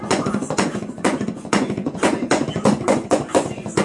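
Wooden drumsticks playing a rudiment on a drum practice pad: sharp taps, with louder accented strokes about four a second and softer strokes in between.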